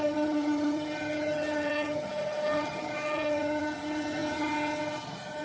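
CNC wood router's spindle whining at a steady high pitch while its carving bit cuts into a wooden panel, with a hiss of cutting noise underneath; the whine drops out briefly about two and a half seconds in, then resumes.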